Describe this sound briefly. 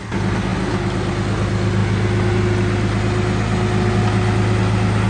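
Heavy diesel engine running steadily at an even speed.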